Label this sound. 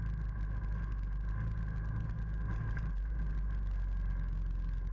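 ATV engine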